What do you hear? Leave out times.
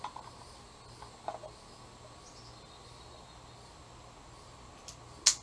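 Hands working the spark plug wires at the distributor cap of a Willys L134 engine.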